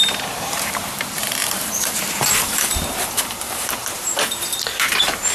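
Camera handling noise: irregular light clicks and knocks, with a few rubbing sounds, as the camera is handled and carried.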